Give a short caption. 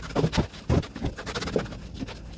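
Hands rubbing and rolling semolina grains in a large bowl, with scattered knocks and taps.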